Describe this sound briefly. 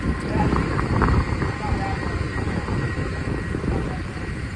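Construction-site background noise: a steady low rumble.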